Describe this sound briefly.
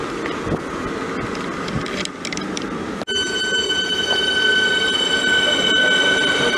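Melbourne Metro electric suburban train moving off from the platform. A rumble with a few sharp clicks comes first.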